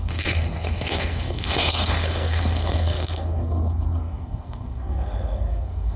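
Footsteps and rustling through woodland ground cover with a few clicks and knocks of the camera being handled, loudest in the first two seconds. A bird sings a short run of high notes about three and a half seconds in.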